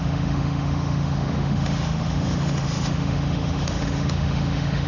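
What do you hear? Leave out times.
A steady low hum runs throughout.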